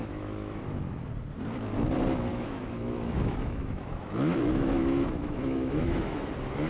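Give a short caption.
Honda CRF450R's single-cylinder four-stroke engine under riding load, its revs rising and falling again and again.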